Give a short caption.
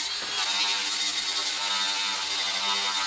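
Makita angle grinder cutting and grinding a rusty steel tube.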